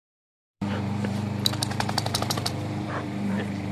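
A steady low hum begins just under a second in and carries on. Between about a second and a half and nearly three seconds in, a quick run of about ten sharp clicks rides over it.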